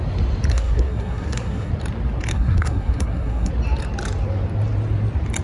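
Cats crunching dry kibble: irregular short, crisp crunches from chewing, over a steady low rumble.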